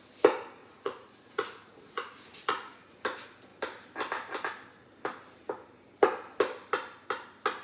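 Large kitchen knife chopping down through a baked lasagna and knocking on the bottom of a glass baking dish: a sharp knock about twice a second, with a few quicker ones midway.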